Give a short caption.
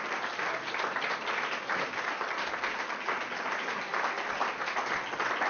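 Audience applauding: a roomful of people clapping steadily and densely.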